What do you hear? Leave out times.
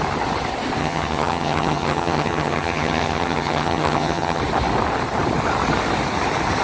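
Steady rush of ocean surf washing onto a sandy beach, an even noise with a flickering low rumble.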